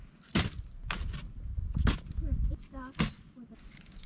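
Campfire crackling: a handful of sharp, irregular pops from burning wood, the loudest about three seconds in. Insects trill steadily underneath.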